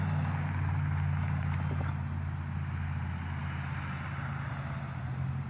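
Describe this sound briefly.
A vehicle engine idling steadily close by: a low, even hum with a hiss above it.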